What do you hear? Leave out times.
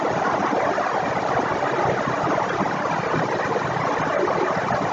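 Steady, even background hiss with no distinct events: room tone picked up by the recording microphone.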